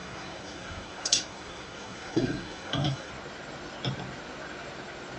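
A few clicks and soft knocks of a plastic set square and pencil being handled and set down on drawing paper, the sharpest click about a second in, then three softer knocks.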